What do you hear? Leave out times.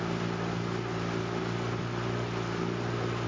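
Tiller outboard motor on a small aluminium fishing boat running under way, a steady engine drone.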